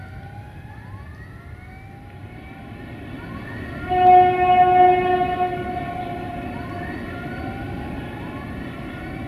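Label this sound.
train horn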